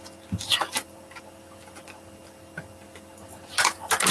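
A few faint, soft clicks and taps of tarot cards being handled and laid down, over a faint steady hum.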